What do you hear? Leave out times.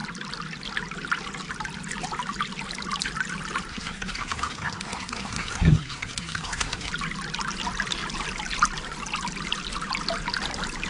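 Shallow stream trickling over rocks, a steady watery hiss.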